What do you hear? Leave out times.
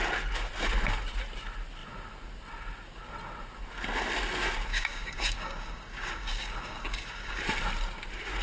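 2012 Zero MX electric dirt bike crawling over rocks and dry leaves: tyres crunching and scraping on the trail, with a few sharp knocks.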